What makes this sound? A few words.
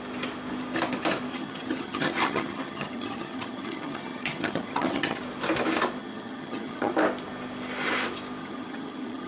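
laptop disassembly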